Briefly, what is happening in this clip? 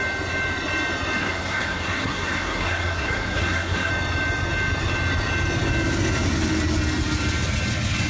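Grade-crossing warning bell ringing in quick even strokes while an Amtrak passenger train sounds its horn for the crossing.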